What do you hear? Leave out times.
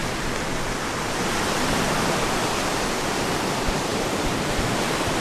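Ocean surf breaking on a sandy beach in falling rain.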